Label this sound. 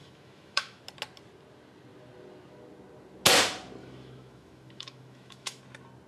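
air rifle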